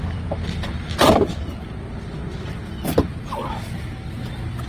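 Nissan 370Z OEM side skirt being pried off the car's body, its remaining body clips letting go with two sharp snaps about two seconds apart, with smaller clicks and plastic rattle in between.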